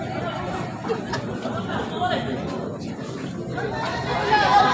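Spectators' voices chattering beside the pitch, with a louder voice shouting about four seconds in.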